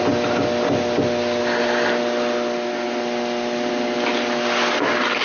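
Steady electrical mains hum, with a few light metallic clicks in the first second or so and a louder knock about five seconds in.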